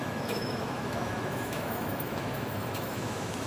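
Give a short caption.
Steady rumble and hum of a city bus heard from inside while it moves, engine and road noise running evenly.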